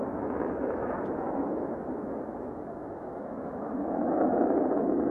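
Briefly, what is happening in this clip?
Mitsubishi F-2 fighter's single F110 turbofan in afterburner on takeoff.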